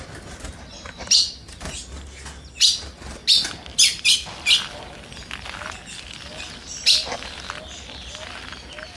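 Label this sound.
ultramarine grosbeak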